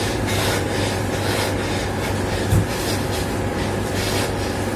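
Hard, rhythmic breathing of a man doing push-ups, a short hissing breath about twice a second, over a steady low hum. One dull thump comes near the middle.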